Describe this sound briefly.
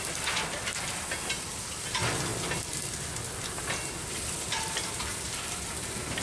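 Empty covered hopper cars rolling slowly past: a steady rumble and hiss of steel wheels on the rails.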